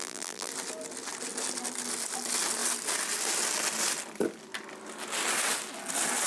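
Clear plastic wrapping crinkling and rustling in uneven waves as it is pulled and handled around a new acoustic guitar.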